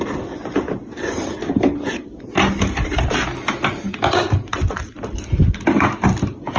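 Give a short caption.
Handling noises from fitting a paper dust bag into a Prolux Tritan canister vacuum.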